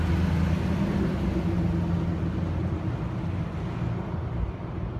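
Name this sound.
truck engine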